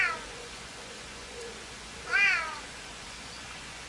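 Siamese cat meowing twice, about two seconds apart, each meow rising then falling in pitch.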